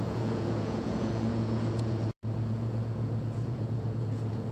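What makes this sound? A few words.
ferry engine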